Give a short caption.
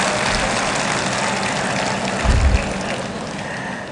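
Steady background noise of a large hall picked up through a public-address microphone.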